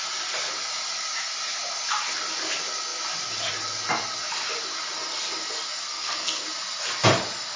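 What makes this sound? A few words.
water tap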